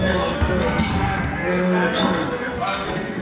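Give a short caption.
Indoor basketball game sounds: a ball bouncing on the hardwood floor as players dribble, under a steady mix of indistinct shouting and calling from players and spectators, all echoing in the large gym.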